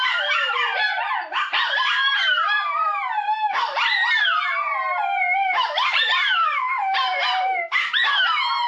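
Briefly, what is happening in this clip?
Shih Tzu puppies barking in short separate yaps.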